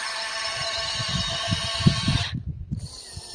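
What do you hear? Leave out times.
Electric motors of a radio-controlled excavator whining as it works, their pitch shifting, with two brief cut-outs.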